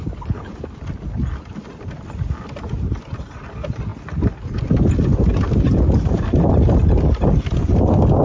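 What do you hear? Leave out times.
A horse's hooves clip-clopping at a walk as it pulls a two-wheeled driving cart, with the harness and cart rattling along.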